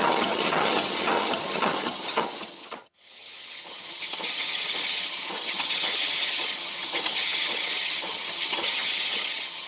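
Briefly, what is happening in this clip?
Brass rifle-case manufacturing machinery in a run of short clips that cut off abruptly one after another: brass cases rattling in a case feeder.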